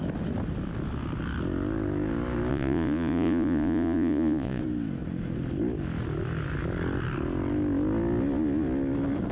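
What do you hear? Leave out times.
GasGas MC 250 dirt bike engine being ridden hard, its pitch rising and falling over and over as the throttle is opened and closed.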